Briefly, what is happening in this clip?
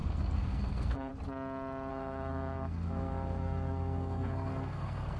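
The diesel engine of a 1978 ex-German-army MAN 4x4 truck runs loudly as the truck sets off and drives away.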